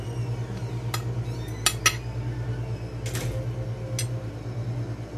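A metal spoon clinking against a ceramic plate a few times as avocado is scooped out and laid on the plate. The two sharpest clinks come close together about one and a half seconds in. A steady low hum runs underneath.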